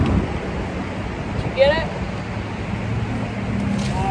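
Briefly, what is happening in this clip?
Low, steady outdoor rumble on a riverbank.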